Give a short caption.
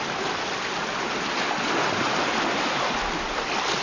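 Sea surf washing on a beach.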